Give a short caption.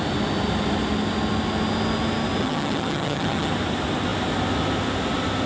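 Hoover Sensotronic 1000 (S3716) 900-watt cylinder vacuum cleaner running.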